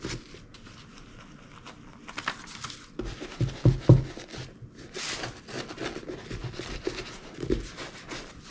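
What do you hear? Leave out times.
Dauber brush scrubbing saddle-soap lather into the leather of a boot in short, scratchy strokes, with scattered knocks as the boot is handled.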